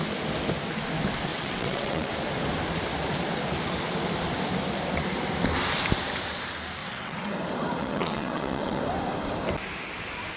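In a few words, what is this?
waterfall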